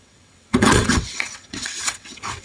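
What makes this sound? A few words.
paper punch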